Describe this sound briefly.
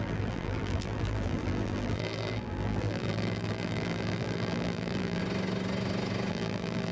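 Minibus engine running and the vehicle rattling as it drives, heard inside the cabin.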